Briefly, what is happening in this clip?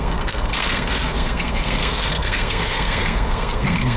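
Paper napkin being unfolded and handled: soft rustling and crinkling with a few light clicks.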